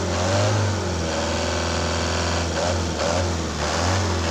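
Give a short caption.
Mitsubishi Canter 136 PS four-cylinder turbodiesel engine running with a steady diesel clatter.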